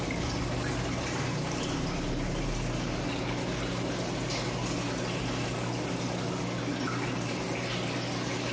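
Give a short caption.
Reef aquarium water running and trickling steadily, with a constant low hum underneath.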